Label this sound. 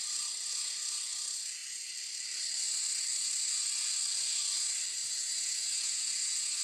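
toy train motor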